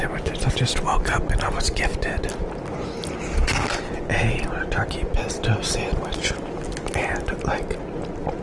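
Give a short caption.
Close-miked biting and chewing of a sandwich held in a paper sleeve: wet mouth clicks and crackles.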